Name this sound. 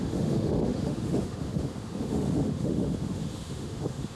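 lawn mower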